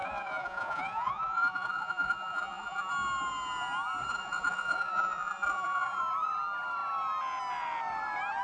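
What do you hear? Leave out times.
Sirens of several fire engines wailing together, their rising and falling tones overlapping out of step as the convoy passes.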